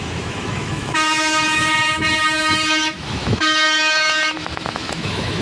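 A vehicle horn sounding two steady single-pitched blasts, a long one of about two seconds and then a shorter one, over the low rumble of a vehicle on the move.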